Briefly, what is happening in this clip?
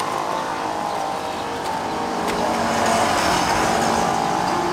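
A motor engine running steadily with an even hum, its pitch shifting slightly now and then.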